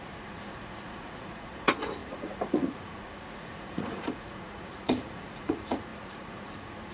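Light clicks and knocks of metal parts being handled and set down on a bench grinder's sharpening rest. There is a sharp click about one and a half seconds in, then scattered taps and clunks over the next four seconds, over a faint steady hum.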